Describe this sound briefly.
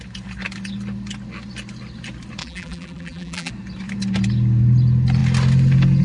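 Close-miked eating of rotisserie chicken: chewing with many wet mouth clicks and lip smacks, and fingers being licked, over a low hum.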